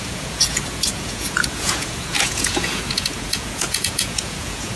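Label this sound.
paper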